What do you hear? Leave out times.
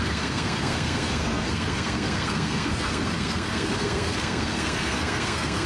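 Freight train of covered hopper cars rolling past close by: a steady, loud rumble of steel wheels on rail, with the clickety-clack of wheels over rail joints.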